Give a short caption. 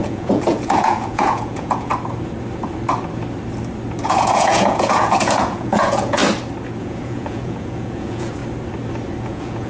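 Plastic sport-stacking cups clacking and clattering against each other and the mat in rapid flurries of clicks as pyramids are stacked up and taken down, over a steady low hum.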